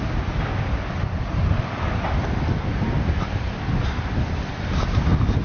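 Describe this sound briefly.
Wind buffeting the microphone.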